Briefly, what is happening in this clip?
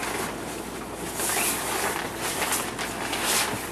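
Crinkling and rustling of a plastic bag and paper being handled by hand, in irregular bursts as items are pulled out of a package.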